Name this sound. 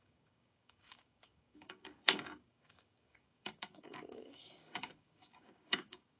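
markers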